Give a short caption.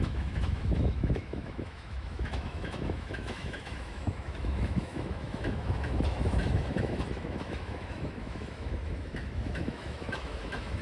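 Freight train cars (covered hoppers and tank cars) rolling past: a steady rumble with wheels clacking over rail joints.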